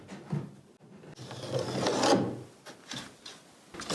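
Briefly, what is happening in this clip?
OSB board scraps being slid and shuffled into place.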